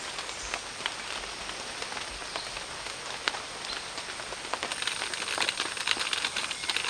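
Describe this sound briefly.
Steady rain falling on wet forest foliage, many separate drops heard.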